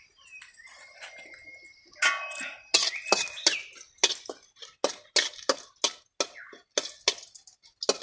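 Footsteps on hard-packed earth, a run of short, sharp steps about two to three a second starting about two and a half seconds in. A low rumble comes in near the end.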